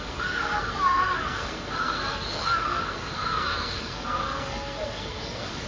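A crow cawing in a quick run of about seven short arching calls, with thinner, higher bird calls above it.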